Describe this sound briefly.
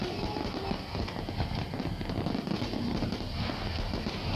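Fireworks display going off: a dense, irregular run of bangs and crackling with no pause.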